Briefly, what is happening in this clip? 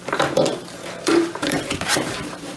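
Hand pop-rivet gun being worked to set pop rivets through a guitar-case latch: irregular metallic clicks and clacks as the handles are squeezed, broken by several sharp snaps.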